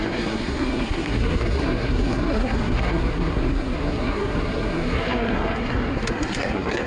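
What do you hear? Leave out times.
Mountain e-bike rolling fast down a dirt singletrack: steady wind rush over the bike-mounted camera's microphone and tyre noise on dirt.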